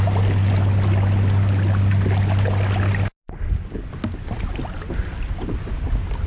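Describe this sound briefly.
Wind and water noise around a kayak on choppy open water.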